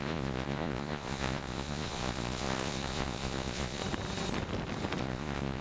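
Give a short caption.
Quadcopter's electric motors and propellers buzzing steadily while it hovers, heard from the camera on board. The hum's pitch drifts slightly up and down as the motors adjust.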